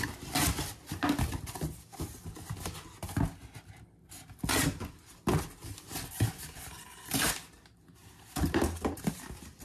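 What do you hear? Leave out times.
Corrugated cardboard being torn apart by hand: irregular ripping with several sharp, loud tears, and rustling and scraping as the panels are bent and handled.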